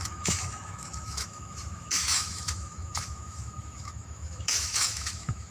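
Dry fallen leaves crackling a few times, about four sharp crunches spaced irregularly, as a barefoot person steps and drags a long vine over the leaf litter. Faint steady high tones run underneath.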